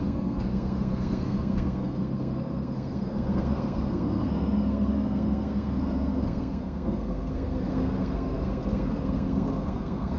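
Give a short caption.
2015 Gillig Low Floor transit bus's Cummins ISL9 diesel engine idling steadily while the bus stands still, with faint high whines rising and falling above the engine hum.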